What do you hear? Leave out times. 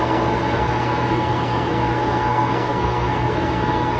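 Metal lathe running at a steady speed, turning a steel bar while the tool bit takes a cut and throws off curled chips: an even mechanical hum with a steady high whine over it.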